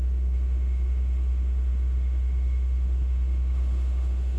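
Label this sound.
car engine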